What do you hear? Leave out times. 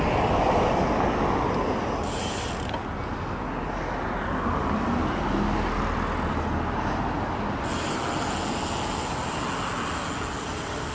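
Gravel bike rolling along tarmac: steady tyre and road noise with wind rumbling on the handlebar camera's microphone.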